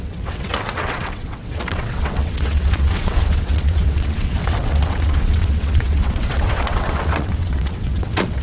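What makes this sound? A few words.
fire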